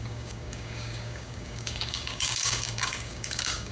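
Crisp wonton-wrapper sausage cups crunching and crackling as they are bitten into, a cluster of sharp crackles in the second half, over a faint steady hum.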